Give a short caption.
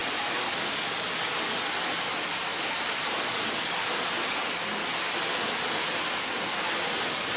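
High-pressure wash wand rinsing a semi-trailer's side wall with cold water: a steady, continuous hiss of spray striking the panels and splattering off.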